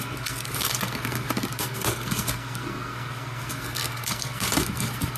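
Small scissors cutting through the packing tape on a cardboard box, with irregular clicks and taps from the blades and hands on the cardboard; the sharpest click comes about one and a half seconds in.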